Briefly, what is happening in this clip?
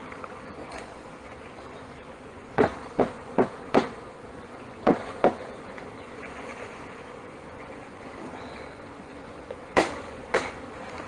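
Honeybees buzzing steadily around an open hive, broken by sharp knocks on a wooden package-bee box.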